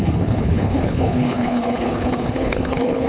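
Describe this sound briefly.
Suzuki sport motorcycle engine at high revs, heard from on board at speed with wind rush on the microphone.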